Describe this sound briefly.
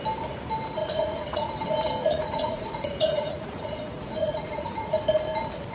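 Sheep bells clanking irregularly and continuously, several at once, their ringing notes overlapping.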